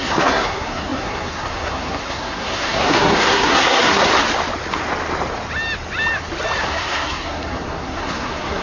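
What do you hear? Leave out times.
Ocean surf washing in repeated swells.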